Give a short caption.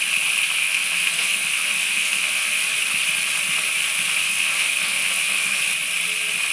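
Kitchen sink tap running at full blast, a steady rush of water pouring into a plastic tub and washing through a small pocket sluice.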